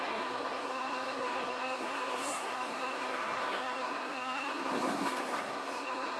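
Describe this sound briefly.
Budapest HÉV suburban electric train, built by LEW Hennigsdorf, coming to a stop and standing at the platform.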